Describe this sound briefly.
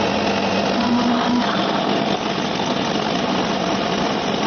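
Small CNC milling machine running steadily as its spindle drives a small end mill through an aluminium plate.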